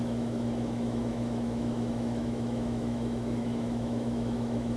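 A steady low electrical or mechanical hum, unchanging in pitch and level, with nothing else standing out.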